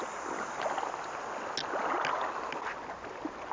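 Small sea waves lapping and sloshing against the rocks close by, with a few sharp ticks about a second apart.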